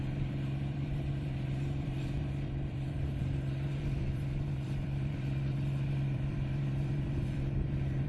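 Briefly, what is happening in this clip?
Engine of an 8060 combine harvester running steadily under load as it harvests rice, a continuous drone with a steady low hum.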